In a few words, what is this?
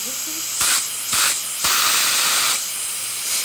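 dental handpiece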